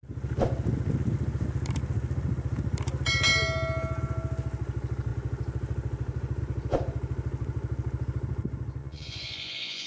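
Pickup truck engine running with a steady low, fast-pulsing rumble, with a few sharp knocks and a brief high tone about three and a half seconds in. Near the end it gives way to a chainsaw cutting wood.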